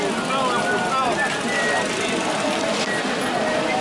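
Crowd of mountain bikers at a start line talking, many voices overlapping in a steady chatter.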